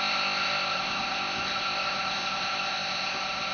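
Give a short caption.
CNC 3018 Pro router's stepper motors whining steadily, a constant hum of several fixed tones, as the machine sits powered for height-map probing of a PCB.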